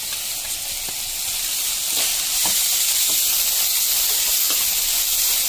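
Chopped cabbage sizzling in hot oil in a kadai. The frying gets louder about two seconds in, with a few short scraping strokes as it is stirred.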